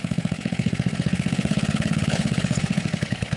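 Lawn mower engine of a homemade go-cart running as the cart drives, a fast, even train of exhaust pulses that swells a little about one and a half seconds in, then eases.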